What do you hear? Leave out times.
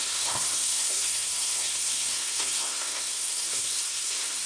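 Raw mutton pieces sizzling steadily in hot oil with sliced onions, being seared.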